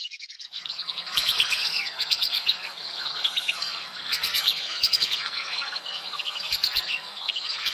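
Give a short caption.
A flock of whistling ducks calling: many high, short whistled notes overlapping in a near-continuous chatter.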